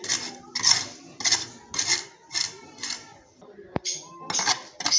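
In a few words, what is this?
scraper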